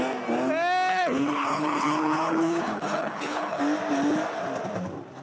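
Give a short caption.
BMW E36 sedan drifting: the engine is held at high revs while the rear tyres slide and skid on the asphalt.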